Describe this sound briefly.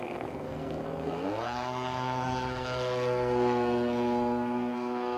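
Radio-controlled Edge 540 aerobatic model plane's engine and propeller running in flight, a steady buzzing note that swells and fades as the plane moves about the sky.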